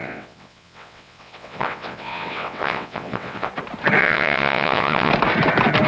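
A flock of sheep bleating, with the drumming hooves of several horses galloping off. The sound swells loudly about three and a half seconds in.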